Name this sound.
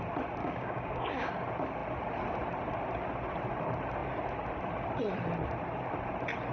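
plastic handling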